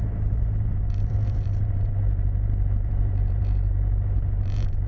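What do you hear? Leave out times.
Hymer 564 motorhome driving, its engine and tyre noise heard from inside the cab.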